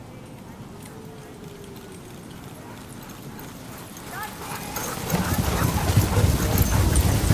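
A sled dog team running on packed snow toward the listener: the quick patter of many paws, the gangline and the sled grow louder from about halfway through and are loudest as the team passes close by near the end.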